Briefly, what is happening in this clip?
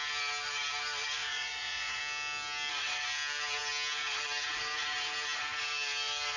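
Braun Series 6 electric shaver: a few light clicks while it is handled.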